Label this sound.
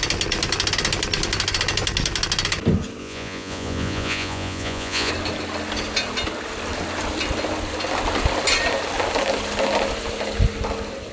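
outboard motor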